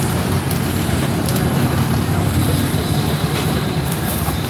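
Steady low outdoor background rumble with a few faint knocks.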